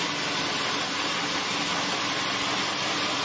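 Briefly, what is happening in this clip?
Large vertical band resaw running steadily, its blade ripping boards from a thick hardwood plank fed past it. It makes a constant, even noise with a steady hum underneath.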